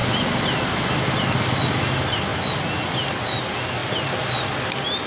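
Birds chirping in the background, short high chirps repeating two or three times a second, over a low steady hum.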